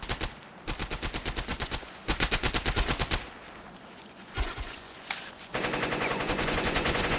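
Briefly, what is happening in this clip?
Machine-gun fire in long, very rapid bursts, the sound of a German MG42, with shorter bursts and single shots in between.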